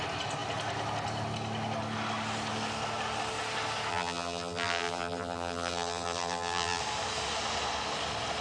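The Mirage volcano show erupting: a loud, steady deep rumble with flames shooting up, and no break or single bang standing out.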